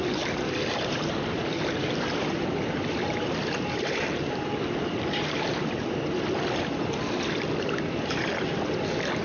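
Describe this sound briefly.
River water lapping on a sandy shore with wind on the microphone: a steady rushing noise, with a few faint ticks.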